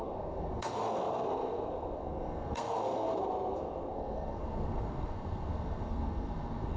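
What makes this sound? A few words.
pistol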